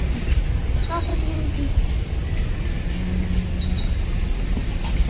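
Outdoor ambience: a steady high-pitched insect drone, with a bird giving a pair of quick falling chirps about a second in and again near four seconds, over a low background rumble.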